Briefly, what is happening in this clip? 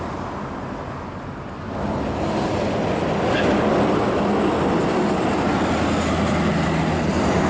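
Heavy diesel trucks pulling multi-axle grain trailers passing one after another.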